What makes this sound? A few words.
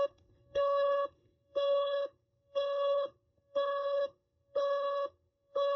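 alarm clock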